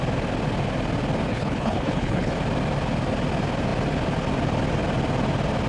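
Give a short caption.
Helicopter in flight heard from inside the cabin: a steady engine and rotor noise.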